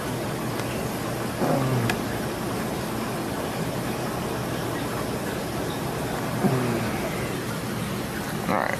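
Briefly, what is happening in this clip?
Steady rush of reef-aquarium water circulation, water running through the tank's filtration with a low pump hum underneath.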